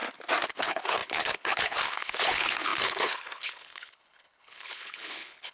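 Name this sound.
ice pick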